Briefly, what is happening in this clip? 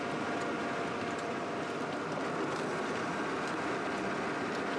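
Link-Belt LS-2800 tracked excavator's diesel engine running steadily under hydraulic load as the machine travels and works its bucket.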